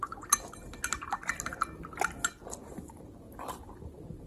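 Dog licking and smacking its lips after having its teeth brushed: a quick run of small wet clicks and smacks over the first couple of seconds, then a few scattered ones.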